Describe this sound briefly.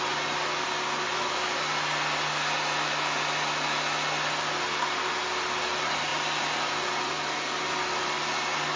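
Hoover Legacy Supreme upright vacuum cleaner running steadily.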